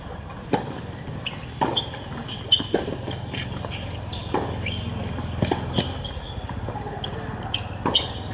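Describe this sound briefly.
A tennis rally on an outdoor hard court.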